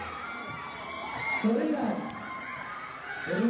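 Courtside basketball crowd, many of them youngsters, shouting and cheering over one another, with a louder single voice calling out about one and a half seconds in.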